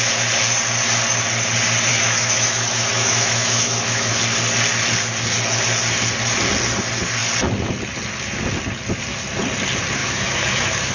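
Avro Lancaster's four Rolls-Royce Merlin V12 engines running as the bomber taxis, a steady pulsing propeller drone. About seven and a half seconds in, a high hiss over it cuts off abruptly and the engine sound turns rougher and slightly quieter.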